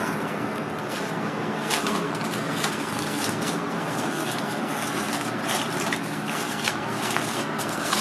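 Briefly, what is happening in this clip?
Aluminium foil crinkling and rustling in short irregular bursts as a foil parcel is pulled open, over a steady background hum.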